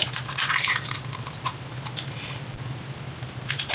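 Eggs being cracked into a glass bowl: a few sharp clicks of eggshell against the glass rim and shell breaking in the first second, then a quick cluster of taps and cracks near the end as the second egg is broken open.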